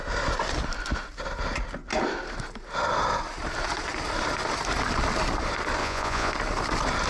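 Trek Slash 7 mountain bike descending a loose dirt trail: tyres crunching over dirt and stones, with the bike rattling and clicking. A sharp knock comes about two seconds in, and the noise grows louder from about halfway as the bike speeds up.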